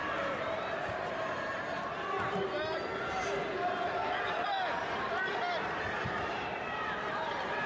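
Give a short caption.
Voices of coaches and spectators shouting across a large arena during a wrestling bout, punctuated by short referee's whistle blasts.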